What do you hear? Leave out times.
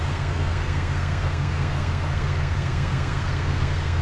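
Inside a city transit bus at road speed: a steady low drone from the engine and drivetrain over the hiss of tyres on a wet road.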